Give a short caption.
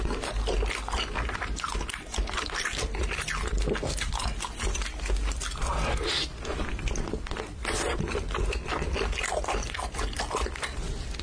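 Close-miked eating of saucy spicy stew: wet chewing, biting and sticky smacking clicks, with meat being torn apart by hand.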